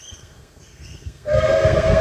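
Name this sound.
steam whistle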